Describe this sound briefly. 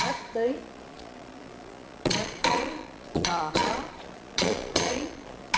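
Tattukazhi, a wooden stick beaten on a wooden board, keeping time for Bharatanatyam dance.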